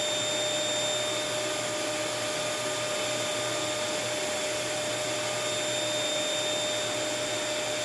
Sound effects > Objects / House appliances
MACHAppl-Samsung Galaxy Smartphone, CU Bissell FeatherWeight Vacuum Turn On, Run, Off Nicholas Judy TDC
A Bissell FeatherWeight vacuum cleaner turning on, running and turning off.
turn-off, vacuum-cleaner, Phone-recording